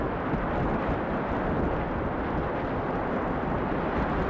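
Whitewater rapids rushing and churning right around a kayak in a rocky, low-water creek: a loud, continuous noise, heaviest in the low end, with no break.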